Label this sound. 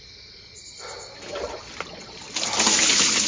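water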